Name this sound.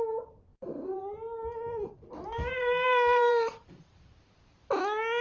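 cat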